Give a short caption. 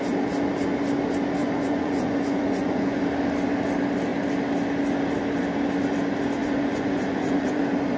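Electric nail drill running at a constant speed with a steady hum, filing down hardened gel on fingernails.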